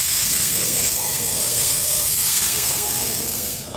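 Aerosol hairspray can spraying in one long steady hiss, stopping just before the end.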